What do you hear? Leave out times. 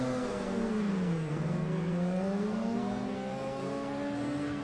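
MK4 Toyota Supras' inline-six engines revving hard while ice drifting, the pitch climbing and dropping again and again as the drivers work the throttle through the slides, with more than one engine heard at once.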